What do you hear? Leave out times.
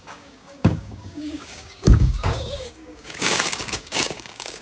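A sharp knock.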